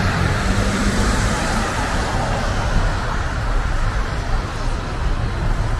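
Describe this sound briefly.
Steady road traffic noise: cars driving along the street, a continuous low rumble of engines and tyres.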